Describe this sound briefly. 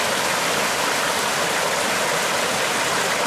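Small forest stream splashing over rocks in a little cascade.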